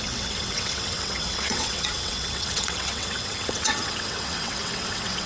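Metal ladle stirring thick chicken curry gravy simmering in a metal pot: a steady wet bubbling and sloshing, broken by a few sharp clinks of the ladle against the pot, the loudest about four seconds in.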